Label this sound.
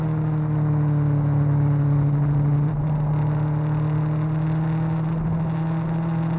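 motorcycle engine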